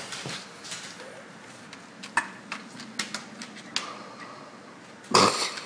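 Scattered light clicks and taps of a cocker spaniel's claws on a wooden deck, with a short louder scuffle about five seconds in.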